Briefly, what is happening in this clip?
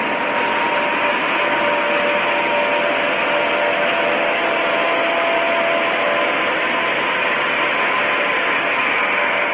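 British Rail Class 87 electric locomotive and its InterCity coaches passing slowly.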